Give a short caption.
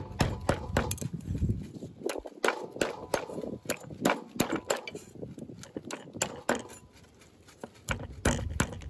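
A blade working a fish on a wooden chopping block.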